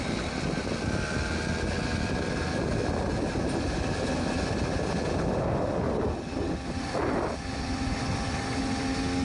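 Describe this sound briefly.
80cc bike's small engine running under way on a rough dirt track, its note drifting up and down with the throttle.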